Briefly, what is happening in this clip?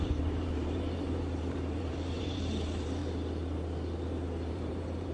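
Tractor engine running steadily, a constant low drone.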